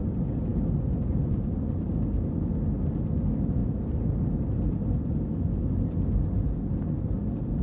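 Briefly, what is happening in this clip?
Airbus A320 jet engines at takeoff thrust, heard from inside the cabin over the wing: a steady low rumble through the takeoff roll and lift-off.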